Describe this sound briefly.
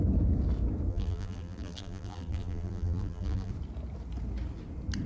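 A person chewing mouthfuls of dưa lê (Korean melon), heard close up through a clip-on microphone.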